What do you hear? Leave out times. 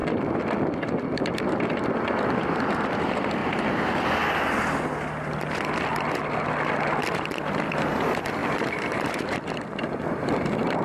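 Wind buffeting the bike-mounted microphone and riding noise as a bicycle climbs.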